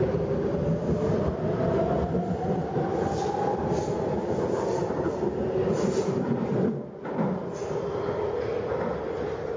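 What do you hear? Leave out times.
Vienna U-Bahn train pulling out of an underground station: a steady rumble of wheels on rail, with a motor whine that rises steadily in pitch as the train gathers speed.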